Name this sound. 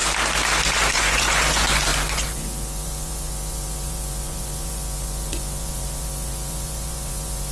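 applause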